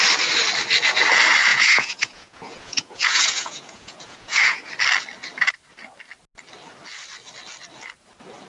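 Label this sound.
rustling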